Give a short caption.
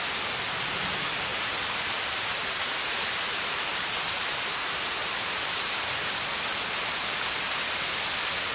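Tsugi no Taki, a tall waterfall dropping down a cliff face: a steady, even hiss of falling water.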